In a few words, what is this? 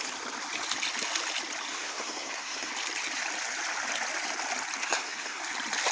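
creek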